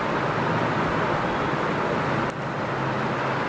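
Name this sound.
background noise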